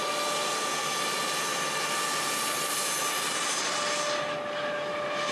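Scale-model hovercraft running across the water at a distance: a steady whine from its fan drive over an even hiss.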